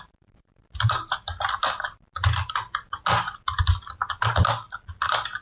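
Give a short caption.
Typing on a computer keyboard: irregular runs of quick keystrokes.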